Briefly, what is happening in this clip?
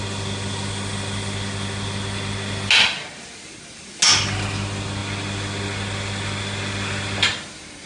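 Wega Atlas two-group espresso machine running its pump in a steady hum as a group dispenses water, switched on and off with sharp clicks. Three runs.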